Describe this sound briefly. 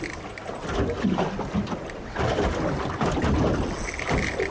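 Wind buffeting the microphone over choppy sea slapping against a small aluminium boat's hull, coming in uneven surges.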